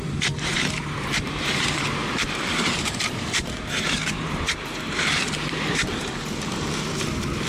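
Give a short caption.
White PVC sand-spike rod holder being pushed and twisted down into coarse, pebbly beach sand: gritty scraping and crunching.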